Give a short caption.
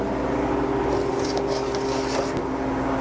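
Steady hum of a Harvest Right freeze dryer's machinery running.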